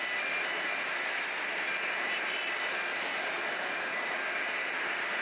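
Twin-engine jet airliner climbing away, its engines a steady rushing noise.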